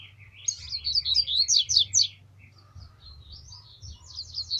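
Double-collared seedeaters (coleiros) singing: a fast phrase of quick high notes that sweep up and down about half a second in, a few soft notes, then another fast phrase near the end.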